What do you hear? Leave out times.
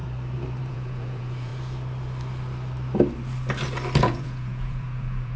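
Turbo bearing housing being handled and turned on a workbench: a few light clicks.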